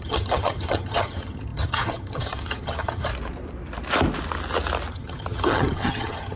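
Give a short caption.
Raw green cabbage leaves being torn off the head, crisp snapping and crunching at irregular intervals.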